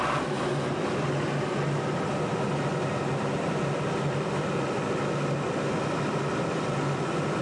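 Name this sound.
diesel generator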